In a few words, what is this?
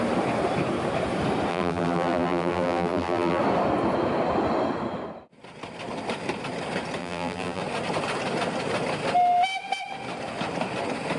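steam locomotive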